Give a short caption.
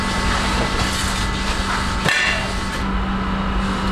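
Steady hum of bakery machinery, with several constant tones in it, under sharp knocks and clatters of metal utensils handled on a stainless-steel worktop.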